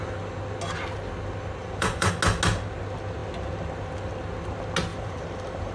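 Metal spoon knocked four times in quick succession against the rim of a nonstick frying pan, with a short ringing after each, then one lighter tap a couple of seconds later.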